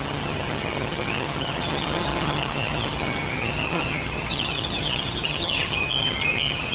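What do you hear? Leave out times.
Small songbirds chirping and twittering over a steady background hiss of outdoor ambience.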